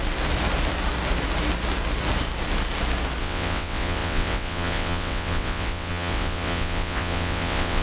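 Steady, loud microphone noise: an even hiss across all pitches over a strong low hum, with a few faint ticks, from a poor-quality recording.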